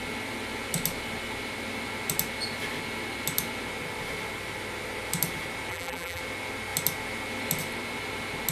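Computer mouse buttons clicking now and then, about a dozen clicks, several in quick pairs and more of them near the end, over a faint steady hum.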